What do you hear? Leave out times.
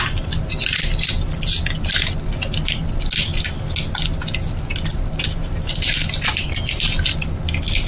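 Foil-lined wrapper of a 2019-20 Panini Court Kings basketball card pack crinkling as it is torn open and peeled back by hand, in irregular bursts of crackles.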